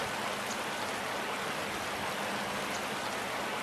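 Steady rush of a shallow river flowing over stones.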